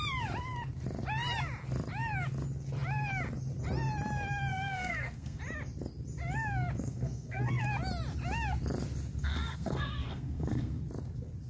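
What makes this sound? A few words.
kitten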